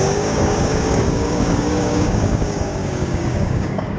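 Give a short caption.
Street stock race car's engine heard from inside the cockpit, its pitch climbing under throttle and dropping off again in a repeating cycle as it lifts and accelerates around a dirt oval.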